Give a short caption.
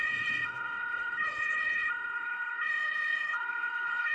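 Road traffic going by, with a low rumble building as a vehicle passes.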